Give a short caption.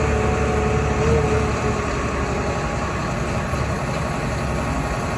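Diesel engine of a Cat 320E L tracked excavator running steadily as the boom and tiltrotator bucket are worked.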